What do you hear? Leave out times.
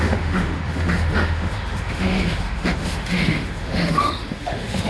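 Malinois puppies play-fighting.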